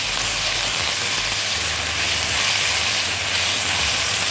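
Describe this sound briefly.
Chopped onion, carrot and celery sizzling steadily as they fry in hot ghee in a pan, stirred with a silicone spatula.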